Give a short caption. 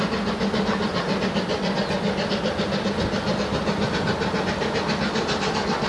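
GWR Manor class 4-6-0 steam locomotive No 7822 'Foxcote Manor' working a passenger train as it approaches, its exhaust beating in a fast steady rhythm and growing a little louder.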